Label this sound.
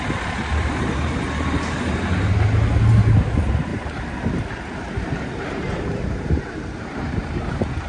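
truck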